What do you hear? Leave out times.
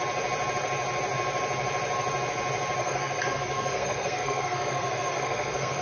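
Electric stand mixer running steadily with an even motor hum, its beater creaming butter in a steel bowl.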